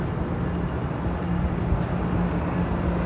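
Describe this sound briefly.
Amtrak bi-level passenger cars rolling slowly past, a steady rumble and hum with a handful of sharp, irregular clicks from the wheels on the rails.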